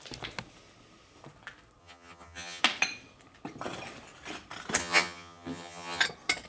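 Footsteps crunching over a floor strewn with rubble, with irregular clinks and knocks of hard debris underfoot.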